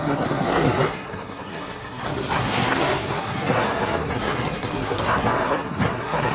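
Loud wind buffeting the microphone of a moving vehicle, surging and easing every second or so, with the rumble of the ride underneath.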